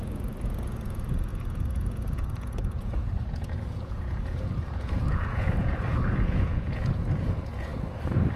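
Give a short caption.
Wind rushing and buffeting over the microphone of a BMX rider on the move.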